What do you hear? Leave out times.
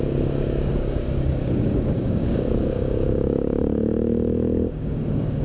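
KTM 690 SMC R's single-cylinder engine running under way, heard from the bike.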